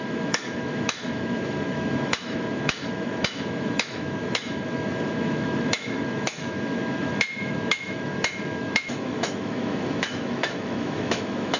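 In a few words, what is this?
hammer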